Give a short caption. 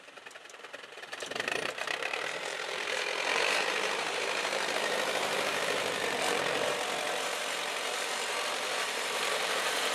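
MTZ-82.1 tractor's diesel engine running while it pulls a plough through wet soil.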